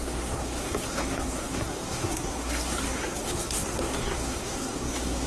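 Wire whisk stirring a thick flour batter in a glass bowl: a soft, steady squelching churn with a few faint clicks.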